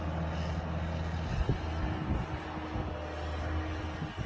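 Engine of a small snow-plowing loader running steadily with a low hum, under a steady rushing noise, with a few short knocks around the middle; the hum fades near the end.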